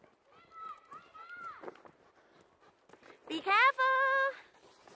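High-pitched wordless calls: a faint one about half a second in and a loud, held one about three and a half seconds in, over faint footsteps on a gravel path.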